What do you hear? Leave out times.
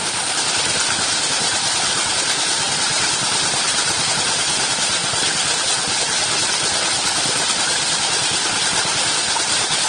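Steady rush of a water jet from a PVC pipe splashing into the plastic food-container cups of a bicycle-wheel water wheel and onto the rocks below.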